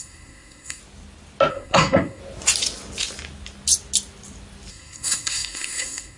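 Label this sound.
piping bag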